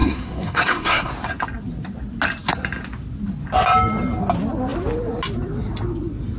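Utensils and tableware tapping and clinking during a meal: several light clicks, and one louder ringing metallic clink about three and a half seconds in.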